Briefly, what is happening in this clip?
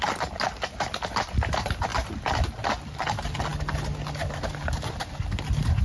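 Hooves of a four-horse carriage team clip-clopping in a dense, quick clatter on wet asphalt.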